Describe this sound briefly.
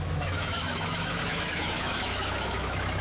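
Water rushing steadily through the gates of a sluice, with a low engine hum beneath.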